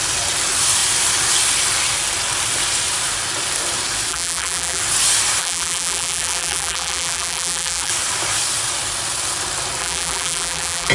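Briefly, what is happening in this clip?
Tomato and chicken sauce sizzling in a frying pan while it is stirred with a wooden spoon, a steady hiss that swells now and then with the stirring.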